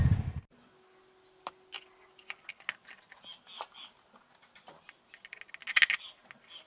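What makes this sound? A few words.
handling clicks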